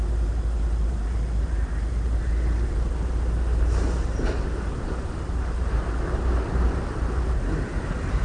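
Steady low outdoor rumble with most of its weight deep in the bass, typical of wind buffeting the microphone at open water.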